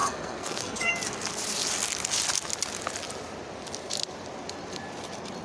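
Calico cat giving a short meow about a second in, with rustling of dry fallen leaves.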